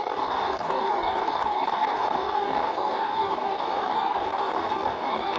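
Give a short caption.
Land Rover Defender 90 TD5's five-cylinder turbodiesel and road noise heard inside the cab while driving at a steady pace.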